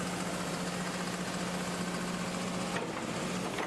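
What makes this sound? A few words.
excavator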